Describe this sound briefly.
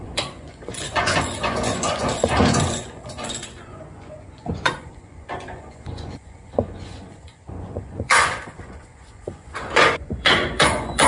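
Hand-tool work in a workshop.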